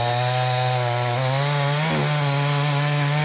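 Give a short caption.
Chinese-made 52cc two-stroke chainsaw with a 22-inch bar cutting through a large log.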